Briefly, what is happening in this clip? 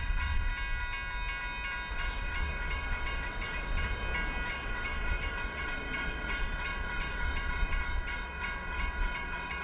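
Railroad crossing warning bells ringing steadily, starting as the crossing signals activate, with several tones overlapping, over a low rumble.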